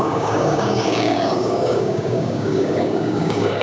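A pack of factory stock race cars running at speed around a dirt oval: a steady blend of several engines, heard from the grandstand.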